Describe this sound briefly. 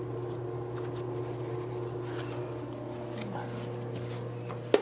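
Steady low mechanical hum of a running household appliance motor.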